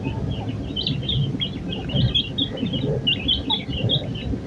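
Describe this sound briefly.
Young chicks cheeping over one another in a rapid, continuous run of short, high chirps, faint against a low background hum.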